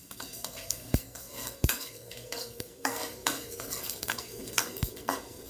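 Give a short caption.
Steel spoon scraping and clinking against a kadai while whole spices are stirred to lightly roast them.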